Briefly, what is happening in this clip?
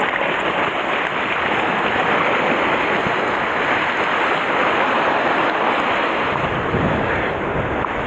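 Sea surf washing against shoreline rocks in a steady rush, with wind buffeting the microphone.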